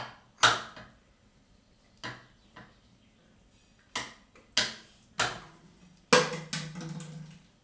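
A small child knocking a kitchen utensil against a wooden chopping board and pan: about eight sharp, irregular knocks, the last and loudest followed by a short low hum.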